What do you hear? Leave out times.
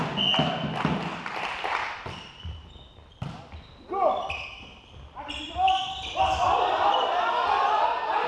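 Indoor volleyball rally: several sharp hits of hands and arms on the ball, with players' voices calling out over them, all ringing in a large sports hall.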